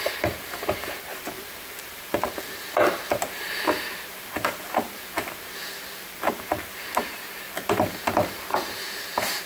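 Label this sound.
gas boiler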